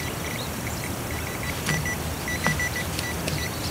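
Handheld metal-detecting pinpointer giving short, high beeps at one pitch, singly and in quick runs, as it is probed into a dug plug of soil to locate the target. A few faint clicks and scrapes of soil come through in the middle.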